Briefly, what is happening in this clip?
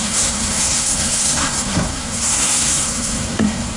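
Thin plastic bag crinkling and rustling in bursts as it is pulled down over a plastic seedling cup.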